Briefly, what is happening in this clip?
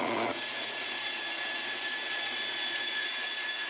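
Delta bandsaw with a coarse skip-tooth blade cutting thin aluminum sheet.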